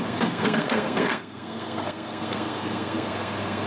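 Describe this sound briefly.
Metal lathe started up, running with a steady gear whine.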